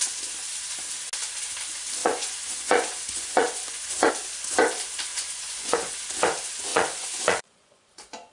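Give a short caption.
Chef knife chopping a red onion on a bamboo cutting board: a few scattered knocks.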